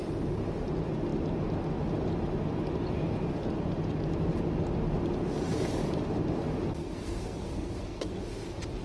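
Vehicles driving on a snow-covered highway: a steady low engine and road rumble, with tyres hissing through the snow as a vehicle passes about five and a half seconds in.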